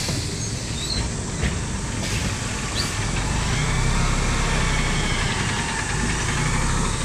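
City bus's rear-mounted engine running at idle, a steady low rumble heard close beside the engine bay, swelling slightly about halfway through.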